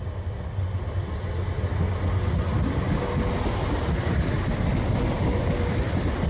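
A pair of Class 171/7 Turbostar diesel multiple units passing close by as they arrive, their underfloor diesel engines running with wheels rumbling on the rails. The sound grows louder about two seconds in as the train draws alongside.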